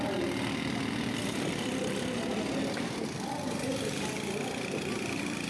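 Several small riding-mower engines running together in a steady drone, their pitch wavering as the throttles rise and fall.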